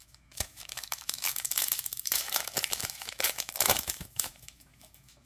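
Plastic wrapper of a trading card pack crinkling and tearing as the pack is opened by hand. The crackling lasts about four seconds and is loudest in the middle.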